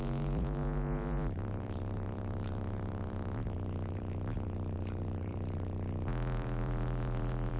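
Four DS18 EXL 15-inch subwoofers in a car audio wall playing a loud bass track, heard from inside the cab: long, deep held notes that step to a new pitch every second or few.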